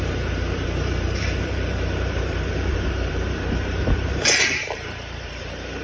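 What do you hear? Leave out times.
Honda motor scooter riding along, its small engine running steadily with road noise.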